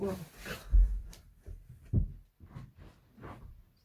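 Two dull low thumps, one about a second in and another a little after two seconds, followed by faint scattered shuffling.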